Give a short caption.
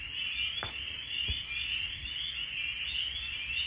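A chorus of spring peepers: many frogs peeping at once in a dense, continuous, high-pitched wall of calls.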